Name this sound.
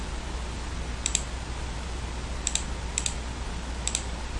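computer mouse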